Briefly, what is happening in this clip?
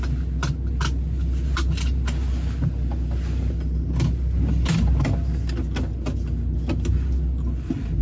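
Truck engine running steadily, heard from inside the cab.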